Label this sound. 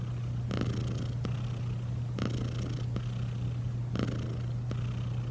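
cat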